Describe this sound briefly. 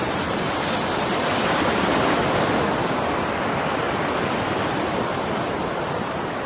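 A rushing noise like breaking surf.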